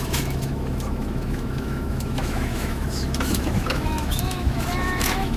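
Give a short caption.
Boat's outboard motor running with a steady low drone while trolling, with scattered clicks and rattles of a fish being worked out of the landing net and unhooked.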